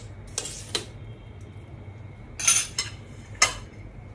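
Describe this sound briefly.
Steel spoon scraping and tapping on a stainless steel plate while spreading tempering over dhokla.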